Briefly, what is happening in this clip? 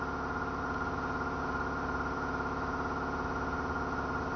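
Loud, steady machine hum made of many even tones, holding level without change.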